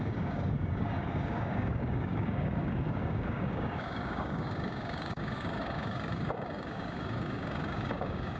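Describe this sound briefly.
Military helicopters flying past: steady, dense rotor and engine noise.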